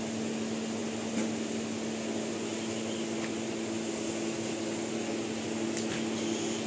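Steady low mechanical hum with an even hiss, like a fan or appliance running in the room, with a few faint ticks.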